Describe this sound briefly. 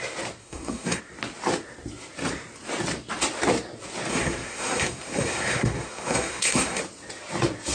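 Bread dough being kneaded by hand in a large metal basin: irregular soft thumps, squishes and knocks as the dough is pressed and folded.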